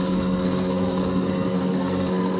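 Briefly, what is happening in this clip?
Milling machine's face-milling cutter head running steadily as it takes a light 0.01 mm skim cut across the face of an outboard crankcase cap: a constant machine hum with a continuous cutting noise.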